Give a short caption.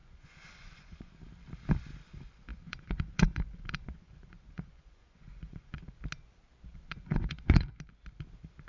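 Irregular knocks, thumps and rustles close to a head-mounted camera as a paraglider pilot walks over the launch matting and handles the wing and its lines.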